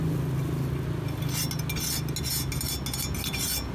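Rapid metallic clinking from a stainless-steel pitcher as a drink is poured out of it into plastic cups. The clinks start about a second in and come thick for two or three seconds, over a steady low hum.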